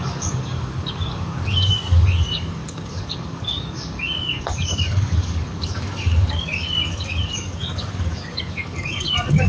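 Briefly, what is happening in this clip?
Small birds chirping, a short high chirp phrase repeated again and again, over a low rumble.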